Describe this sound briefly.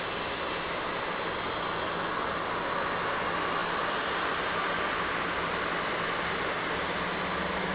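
Jet engines of a Boeing 777 climbing out after takeoff, heard as an uneven low rumble.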